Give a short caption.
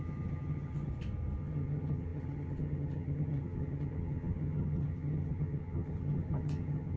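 Class 331 electric multiple unit running at speed, heard from inside the passenger saloon: a steady low rumble of wheels on track with a faint steady whine above it and occasional light clicks.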